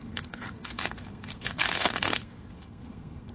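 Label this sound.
card pack wrapper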